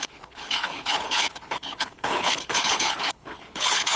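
A 3/8-inch pressure washer hose being pulled and dragged across interlocking plastic garage floor tiles: a run of irregular scraping rubs, each stroke a second or less, with short pauses between pulls.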